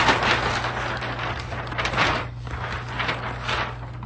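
Wrapping paper rustling and crinkling as a large sheet is unrolled off the roll and handled, easing briefly about halfway.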